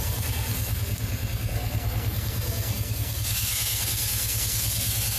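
Marinated fish sizzling on a hot grill over glowing charcoal in a clay tandoor, the hiss getting louder about three and a half seconds in as another piece is laid down. A steady low rumble runs underneath.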